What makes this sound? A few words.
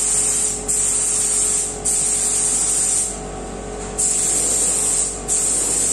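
spray gun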